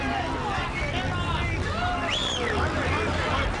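Boxing arena crowd noise: many voices talking and shouting over a steady low rumble, with one high call rising and falling about halfway through.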